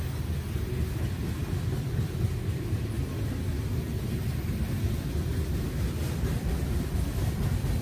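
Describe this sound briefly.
Freight train boxcars and covered hopper cars rolling past: a steady low rumble of steel wheels on rail.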